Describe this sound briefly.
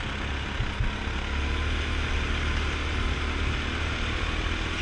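Go-kart motor running at racing speed. Its pitch rises and falls as the kart accelerates out of corners and slows into them, over a steady low rumble.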